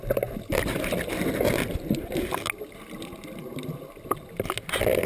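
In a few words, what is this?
swimming splashes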